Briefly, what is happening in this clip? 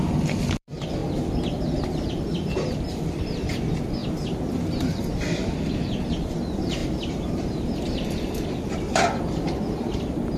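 Chickens clucking over steady background noise, with scattered short clicks.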